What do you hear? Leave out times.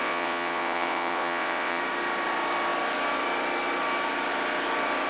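Steady, loud engine noise with several steady whining tones over it.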